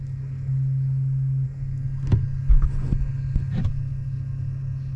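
Small electric coolant pump of a boat motor's water-cooling loop running with a steady hum, a little louder for about a second near the start, with a few light clicks, and stopping near the end. The hum is of a loop that the owner thinks has now been purged of all its air bubbles.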